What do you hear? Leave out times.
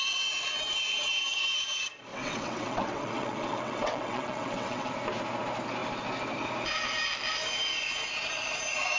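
Band saw running and cutting five-layer Baltic birch plywood, a steady high whine over the noise of the blade.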